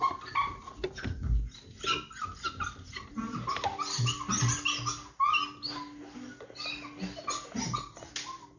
Sound effects > Objects / House appliances
OBJHsehld-Samsung Galaxy Smartphone Window, Mirror, Wiping Squeaks Nicholas Judy TDC
Window or mirror wiping squeaks.
foley, mirror, window, wipe, Phone-recording